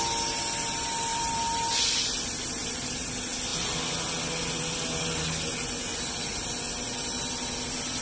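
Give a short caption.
Pade Velox T2 five-axis CNC machining centre running as it machines wooden chair parts.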